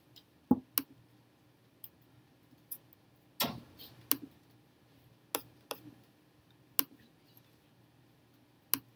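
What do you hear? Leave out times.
Sparse computer mouse clicks, about a dozen sharp single clicks at irregular intervals, over a faint steady room hum.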